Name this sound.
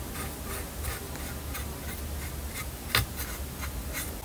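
handwork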